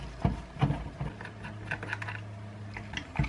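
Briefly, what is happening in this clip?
Irregular clicks and light knocks of a screwdriver and hard plastic parts as a belt sander's plastic housing is unscrewed and taken apart.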